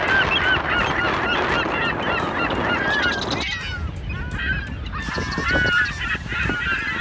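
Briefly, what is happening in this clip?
A flock of birds calling all at once, many short overlapping whistles and chirps, over a steady rush of wind and surf.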